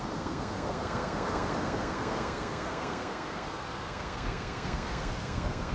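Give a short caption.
Waves breaking on a beach with wind.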